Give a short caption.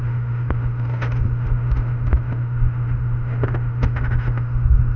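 A steady low hum with scattered sharp clicks and ticks.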